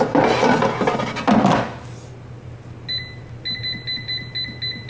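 An air fryer basket slid into a Cosori air fryer, scraping and clunking home twice in the first two seconds. Then the fryer's touch control panel beeps once, and from about halfway through gives a quick run of short high beeps, about four or five a second, as buttons on the panel are pressed to set the cook.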